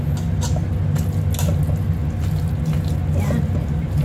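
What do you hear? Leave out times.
Soba noodles, shredded chicken and peanut sauce being tossed by hand and with a silicone spatula in a stainless steel bowl.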